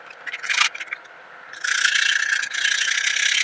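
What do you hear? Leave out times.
Scattered light clicks and taps as a screw and a round wooden knob are handled and fitted against a wooden cabinet drawer front.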